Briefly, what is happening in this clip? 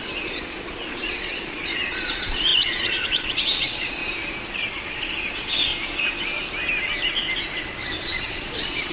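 Many birds chirping and singing together, a continuous chorus of short high calls overlapping throughout, with a faint steady low hum beneath.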